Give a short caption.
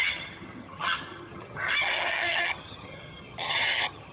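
Herons giving loud, harsh calls, about twenty short ones at irregular intervals, with fainter bird chatter going on steadily behind them.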